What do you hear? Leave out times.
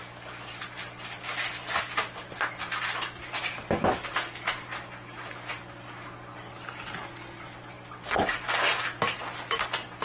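A metal utensil stirring a thick squash, cornmeal and flour batter in a glass mixing bowl, with irregular scraping and clinking against the glass.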